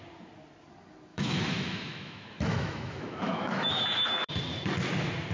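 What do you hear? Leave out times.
A volleyball struck several times in a rally, each hit a sharp smack that echoes around a gymnasium.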